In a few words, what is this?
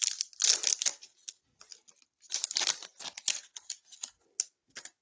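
card pack wrapper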